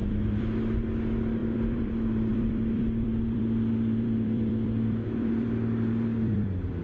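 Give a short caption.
Hydrema 922C articulated dump truck's diesel engine pulling the machine through deep mud, its revs dropping and climbing again several times.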